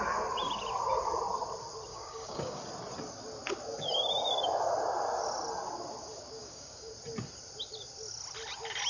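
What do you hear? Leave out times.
European robin singing: short, high, thin twittering phrases with pauses between them.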